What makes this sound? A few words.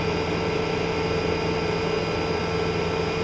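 hum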